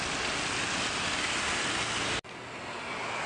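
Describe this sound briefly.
Jet airliner engines during an Airbus A320-family landing and rollout: a steady rushing noise with a low hum.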